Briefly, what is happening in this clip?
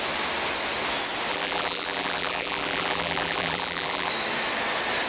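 Steady rush of falling water, with short high bird calls now and then over it.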